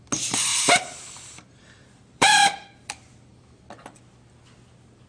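Sherex Flex 5S pneumatic rivet nut tool cycling to set a rivet nut. A burst of air-motor and air-exhaust noise starts about half a second in and tails off over about a second. A second, shorter hiss with a whistling tone comes about two and a half seconds in, followed by a few light clicks.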